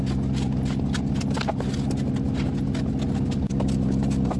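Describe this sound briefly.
Eggs being set by hand into a plastic automatic egg-turner tray, many light irregular clicks of shell on plastic, over a steady mechanical hum from the incubator's equipment.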